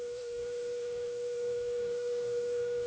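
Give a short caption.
A steady television test tone, a pure note held at one pitch with a faint higher overtone, of the kind a station broadcast with its test pattern before signing on.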